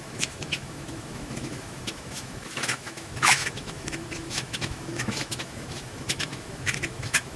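Diamond-painting drill pen tapping small resin drills onto the canvas and scooping through loose drills in a plastic tray: faint scattered clicks and light rattles, with a louder rattle a little before the middle.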